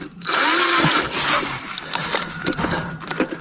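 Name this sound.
drill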